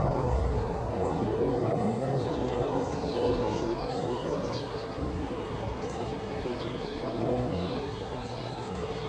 erkrath, neandertal, flughimmel
flugzeugüberflug am morgen im frühjahr 07 - flugachse flughafen düsseldorf
soundmap nrw:
social ambiences/ listen to the people - in & outdoor nearfield recordings